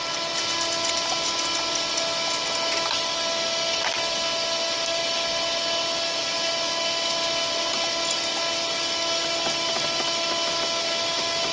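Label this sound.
machine hum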